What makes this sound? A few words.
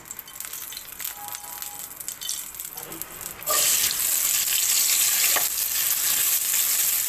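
frying onions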